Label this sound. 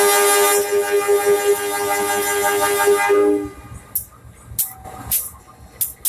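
train horn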